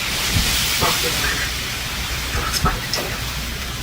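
Black+Decker Evensteam steam iron hissing as it presses over a damp pressing cloth, the water in the cloth turning to steam. The hiss starts suddenly and eases slightly after the first second, with a couple of faint knocks about one and three seconds in.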